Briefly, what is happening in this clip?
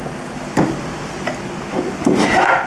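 Plastic parts of a Play-Doh toy ice-cream maker being handled while dough is pressed into it.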